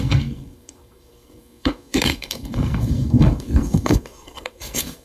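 Close crackling and rustling with several sharp crunches, in bursts: one at the start, then a busier run from about one and a half seconds in.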